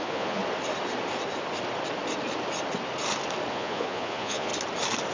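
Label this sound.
knife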